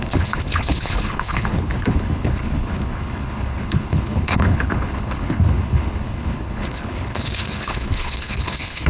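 Light clicks and rattles of fishing tackle and lure being handled while a small bass is unhooked in a kayak, with a louder hissing, rattling stretch of about two seconds some seven seconds in.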